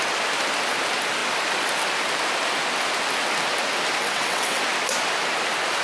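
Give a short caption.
Steady rain falling on the forest, an even hiss.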